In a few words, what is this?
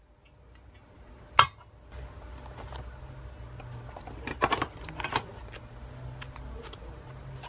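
metal tin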